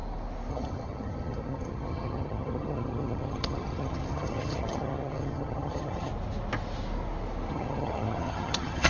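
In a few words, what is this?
handling noise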